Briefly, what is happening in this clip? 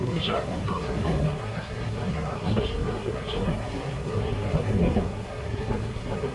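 Running noise of a 285-series electric sleeper train heard from inside a sleeper compartment: a steady low rumble of the wheels on the rails.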